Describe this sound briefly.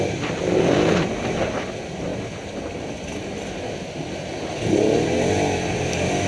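ATV (quad bike) engines running in shallow lake water with water splashing.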